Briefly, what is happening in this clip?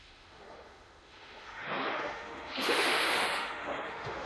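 Small, calm waves breaking on a sandy beach and washing up the shore.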